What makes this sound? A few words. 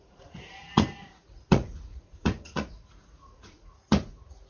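livestock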